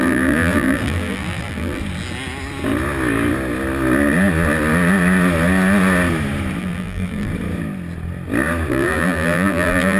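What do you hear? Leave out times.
250cc motocross bike engine revving up and falling back over and over as the rider accelerates, shifts and rolls off around a dirt track, with a rush of wind over a helmet-mounted camera.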